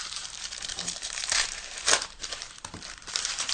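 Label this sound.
foil wrapper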